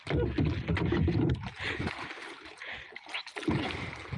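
Sea water splashing and sloshing against the hull of a small wooden outrigger canoe as an octopus is hauled from the water and wrestled aboard. It comes in uneven surges, the strongest in the first second and a half and another near the end.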